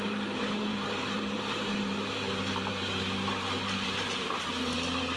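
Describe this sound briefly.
Caterpillar D6R XL bulldozer's diesel engine running steadily at working revs while the dozer pushes earth.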